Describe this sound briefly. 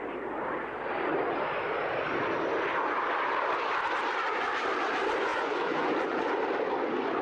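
Twin Rolls-Royce Avon jet engines of a de Havilland Sea Vixen flying past during a display: loud, steady jet noise.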